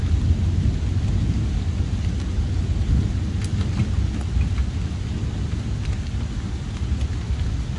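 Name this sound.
thunder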